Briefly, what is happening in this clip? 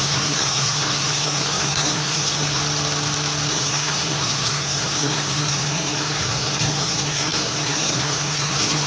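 Chicken pieces frying with softened onions in oil in a frying pan: a steady sizzle, with a few light clicks of tongs against the pan and a faint steady hum underneath.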